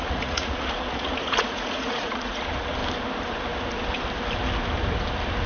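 Waves washing against concrete steps, water sloshing with small splashes, swelling into a bigger surge near the end.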